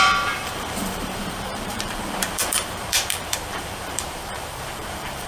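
Pliers clicking on a gas regulator's brass hose fitting and hose clamp. A brief ringing note comes right at the start, then a quick run of sharp metal clicks about halfway through, and a couple of single clicks after.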